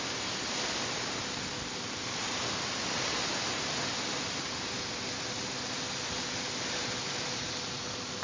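Steady hissing spray of a liquid being misted onto smoked beef ribs, spritzing their dry tops, running for about nine seconds.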